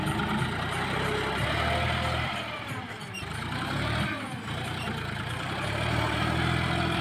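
John Deere 5036D tractor's diesel engine running hard as its front loader digs into sand and lifts a full bucket. The engine note rises and falls with the throttle.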